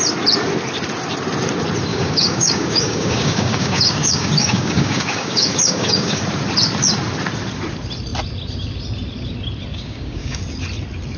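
Small birds chirping in short high notes over the crunch and rustle of footsteps on a woodland dirt trail. About eight seconds in, the sound changes suddenly to a quieter stretch with a few faint clicks.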